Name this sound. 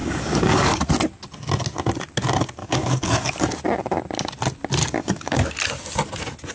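cardboard box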